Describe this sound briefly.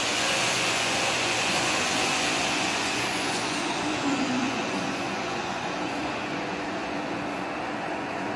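Steady hissing machine noise from an automatic TIG seam-welding machine for pipes.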